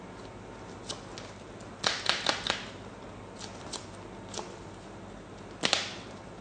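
Playing cards being handled and sorted through the hand: short, sharp snaps and flicks of card stock. There is a quick run of three or four about two seconds in, a few faint ones after it, and the loudest snap near the end.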